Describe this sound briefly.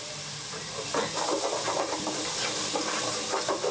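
Garlic frying in hot oil in a pot, a steady sizzle.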